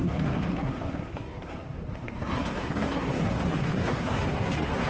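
Plastic balls in a ball pit clattering and rustling as a child wades through them, a dense patter of small clicks from about halfway through, over a low background hum.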